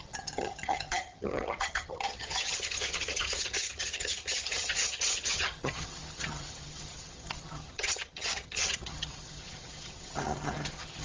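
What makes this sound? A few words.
cutlery on bowl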